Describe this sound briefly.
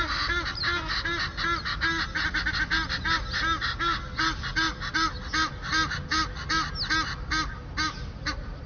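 Birds calling in a fast, rhythmic series of harsh, honking notes.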